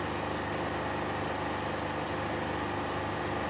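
A steady engine-like drone that holds level without change.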